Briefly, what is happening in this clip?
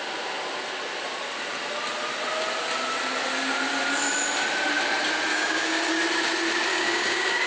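Seibu 2000-series electric commuter train pulling away from a station.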